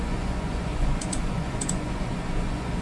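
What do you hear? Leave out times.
A handful of faint, sharp clicks, some in quick pairs, over near-silent room tone.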